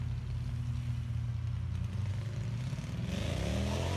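Car engine idling with an uneven beat, then revving up briefly near the end, its pitch rising as it accelerates.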